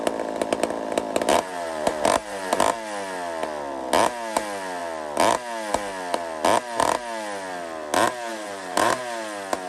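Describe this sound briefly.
McCulloch 797 two-stroke chainsaw running: revved hard a few times.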